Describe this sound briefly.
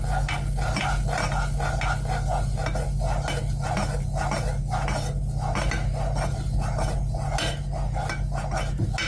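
Wooden spoon stirring chopped onions frying in butter in a saucepan, knocking and scraping against the pan with frequent sharp, irregular clicks, over a faint sizzle.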